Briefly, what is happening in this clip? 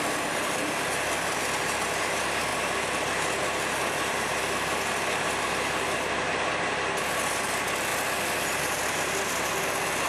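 Loud, steady industrial machinery noise.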